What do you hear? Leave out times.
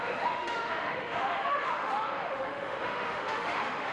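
Ice rink ambience during a youth hockey game: many overlapping spectator voices and shouts in a large echoing hall, with scattered sharp knocks of sticks and puck on the ice and boards.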